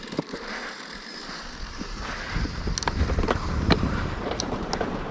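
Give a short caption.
Mountain bike rolling over snow and ice.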